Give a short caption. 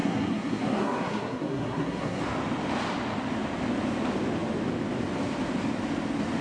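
Steady running noise of an automatic steel-sheet cutting line.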